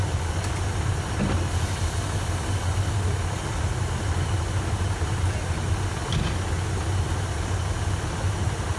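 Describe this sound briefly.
Diesel multiple unit idling at a platform, its engine giving a steady low drone. The train's sliding passenger doors close.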